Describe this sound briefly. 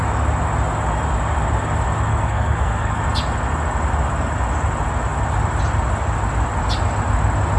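Outdoor ambience: a steady low rumble, like distant traffic, under a thin, constant high-pitched tone.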